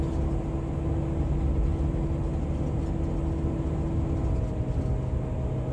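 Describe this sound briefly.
Volvo B9TL double-decker bus on the move, heard from the upper deck: the steady drone of its six-cylinder diesel with a whine on top.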